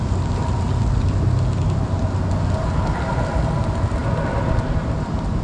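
Steady low rumble of outdoor background noise with a faint thin tone above it.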